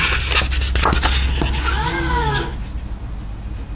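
Sticker book pages rustling as they are flipped, with a sharp click about a second in. About two seconds in comes a faint, short cry that rises and then falls in pitch.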